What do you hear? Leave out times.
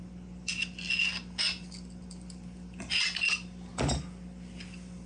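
Small metal parts and tools clinking and tapping as they are handled.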